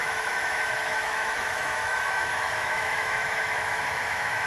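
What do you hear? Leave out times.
Märklin model electric locomotive running along the track: a steady whirring hum with a faint wavering whine.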